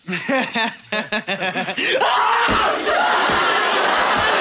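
Shouting voices during a padded-stick fight, then from about two seconds in a studio audience cheering and laughing loudly, with a few dull thuds.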